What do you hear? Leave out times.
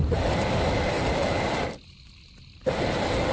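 Metal lathe running, turning a white plastic workpiece in its three-jaw chuck. It is a steady machine noise with a faint high whine.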